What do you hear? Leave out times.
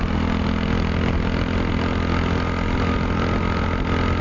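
A vehicle engine running steadily while driving along a road, with road noise and a faint whine that drifts slightly in pitch.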